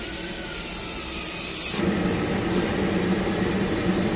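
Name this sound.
plasma cutter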